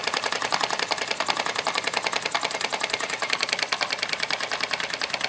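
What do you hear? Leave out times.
Small model steam engine running fast, a rapid, even clatter of beats.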